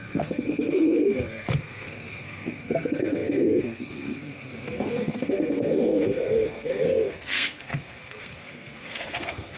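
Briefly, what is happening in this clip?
Fancy pigeon cooing.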